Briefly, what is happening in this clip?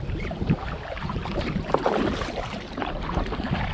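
Canoe paddle strokes: the blade dipping and pulling through calm water with irregular splashes and drips, over low wind rumble on the microphone.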